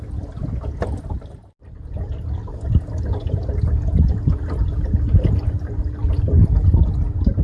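A small aluminum fishing boat moving across a lake, with water lapping and splashing against the hull under a low wind rumble on the microphone. The sound drops out briefly about one and a half seconds in.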